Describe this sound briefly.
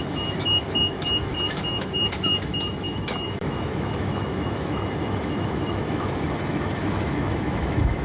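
Diesel locomotive engines running steadily, a continuous low rumble.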